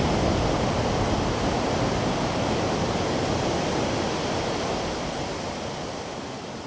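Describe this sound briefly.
Ocean surf breaking on a sandy beach.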